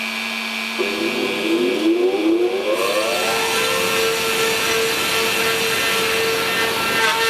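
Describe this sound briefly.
A workshop dust collector switches on and runs steadily.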